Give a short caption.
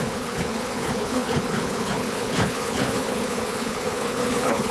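Honeybees buzzing steadily around an opened hive, a continuous hum of many bees in flight, with a couple of faint knocks.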